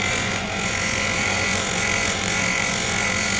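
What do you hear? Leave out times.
Handheld electric vibrating massager running with a steady buzz while it is held against a cat.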